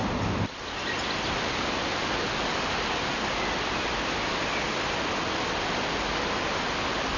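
Steady, even hiss of outdoor background noise, dropping briefly about half a second in and then running on unchanged, with one faint click near the end.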